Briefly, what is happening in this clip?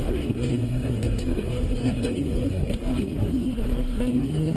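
Mazda RX-7's 13B rotary engine at full effort, heard from inside the cabin: its pitch rises and falls repeatedly as it revs through the gears.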